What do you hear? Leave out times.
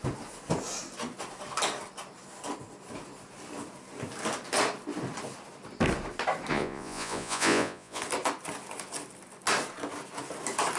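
Cardboard shipping box being pulled open and rummaged through: irregular rustling and scraping of cardboard with many sharp knocks and clatters.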